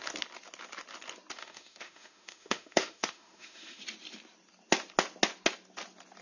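Plastic bag of rice flour crinkling as it is poured out into a bowl, with sharp cracks as the bag is shaken out: three close together about two and a half seconds in, then four in quick succession about four and a half seconds in.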